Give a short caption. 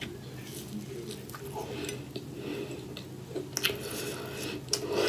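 Close-miked chewing and biting of fried onion rings and a grilled roast beef and cheese sandwich, with scattered short crunches.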